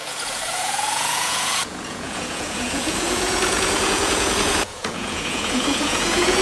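Electric angle grinder driving a homemade wooden scroll saw, its motor whine rising in pitch as it speeds up. The sound cuts off abruptly about one and a half seconds in and again about four and a half seconds in, each time coming back with another rising whine.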